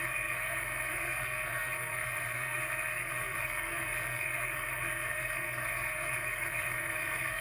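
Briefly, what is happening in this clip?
Top Alcohol Dragster's engine idling steadily, heard close up from a camera mounted on the car.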